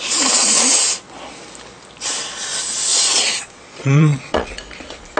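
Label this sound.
noodle slurping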